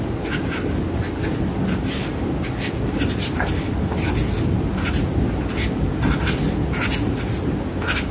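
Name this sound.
pen writing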